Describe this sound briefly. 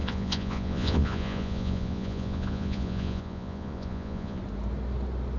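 Scattered metallic clicks and knocks as the drain plug of a Ford Transit Connect's oil pan is worked loose and unscrewed, over a steady low hum.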